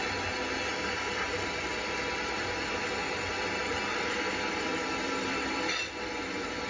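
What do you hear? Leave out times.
Lathe friction-welding a splined gear shaft, the spinning chuck and the pieces rubbing under pressure: a steady grinding noise.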